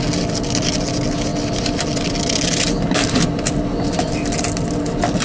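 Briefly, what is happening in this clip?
Scissors cutting through paper.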